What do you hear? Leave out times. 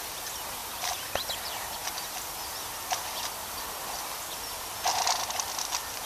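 Pond ice under a person standing on it, giving scattered sharp clicks and cracks over a faint background.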